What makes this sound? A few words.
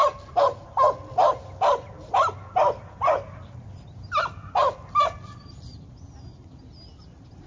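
dog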